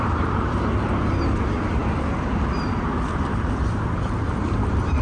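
Outdoor street ambience: a steady rumble of road traffic mixed with wind noise on the microphone while walking.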